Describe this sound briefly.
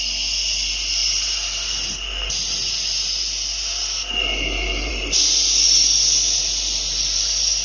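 Compressed air hissing from a refrigerator compressor converted into an airbrush compressor, over the low hum of the running compressor.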